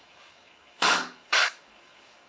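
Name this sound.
knock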